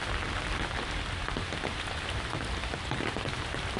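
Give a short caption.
Steady rain falling on an umbrella overhead: a constant hiss with many sharp single drops ticking on the canopy.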